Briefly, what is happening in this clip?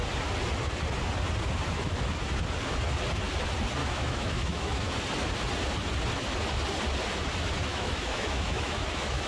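Ocean surf washing on a shore in a steady, unbroken roar, with wind buffeting the microphone and adding a deep rumble.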